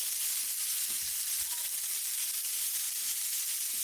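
Several thick steaks sizzling steadily as they sear in butter and oil in a pan at full heat.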